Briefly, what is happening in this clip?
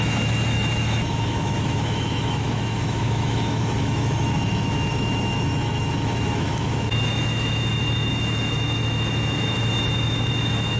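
A warship under way at sea.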